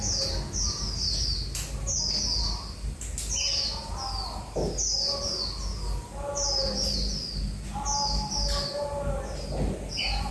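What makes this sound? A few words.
bird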